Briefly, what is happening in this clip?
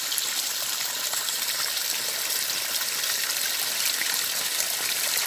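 Small muddy stream running along an earthen channel and spilling over a short drop among rocks, a steady rushing, splashing flow.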